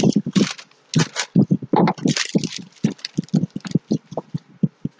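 A rolled diamond painting canvas being handled and unrolled: paper and plastic rustling and crinkling in quick, irregular bursts, with light knocks of the roll.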